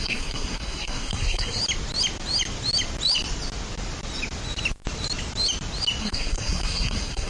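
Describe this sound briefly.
Booted eagle chick giving thin, high-pitched begging calls, short chirps in quick runs.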